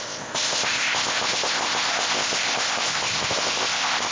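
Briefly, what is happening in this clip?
A string of firecrackers going off on the ground.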